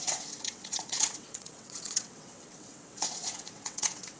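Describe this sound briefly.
Small chunks of leftover candle wax clicking and rattling against a small glass holder and each other as they are dropped in by hand, in two runs of quick taps.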